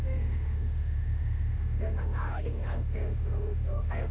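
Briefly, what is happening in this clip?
Steady low rumble of an open-top tour bus running, heard from its upper deck.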